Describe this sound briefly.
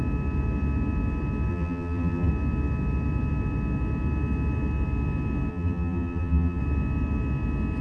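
Airbus A320's jet engines running steadily, heard from inside the cabin: a loud, even rumble with several steady whining tones over it.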